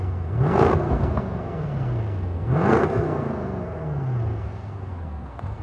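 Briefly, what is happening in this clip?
Range Rover P615 SV's twin-turbo V8 through a QuickSilver valved sport exhaust with the valves open.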